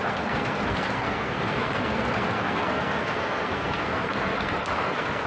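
Torrential rain, a steady, even hiss of a heavy downpour falling on the city.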